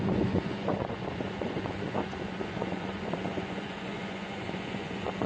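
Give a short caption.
Engine running at a steady idle: an even low hum with an irregular rough crackle over it.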